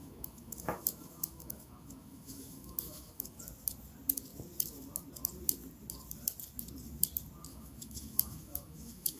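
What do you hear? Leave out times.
Knitting needles clicking as stitches are worked.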